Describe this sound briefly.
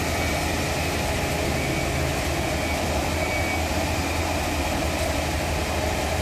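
Fieldking multicrop combine harvester at work cutting rice.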